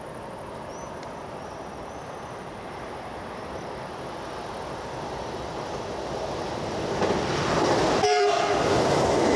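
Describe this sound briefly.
PKP Intercity ED160 (Stadler FLIRT) electric multiple unit approaching and passing through the station at speed.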